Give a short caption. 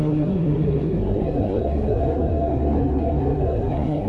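BMW S1000RR's inline-four engine and exhaust under way, its note climbing and dropping several times as the bike pulls through traffic.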